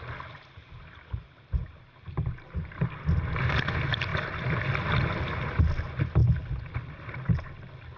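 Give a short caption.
Whitewater rapids rushing around a kayak, with repeated splashes and low thumps as waves slap against the hull and wash over the deck-mounted camera.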